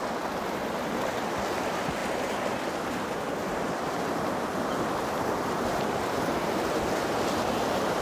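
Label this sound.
flowing water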